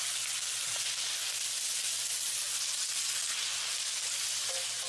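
Chopped cabbage frying in bacon grease in a cast-iron skillet: a steady sizzling hiss as it is stirred and turned with a spatula.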